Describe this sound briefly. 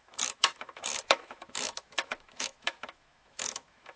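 Ratchet clicking in quick runs of strokes with short pauses, driving a socket on an extension to tighten the worm-gear hose clamp on a K&N cone air filter.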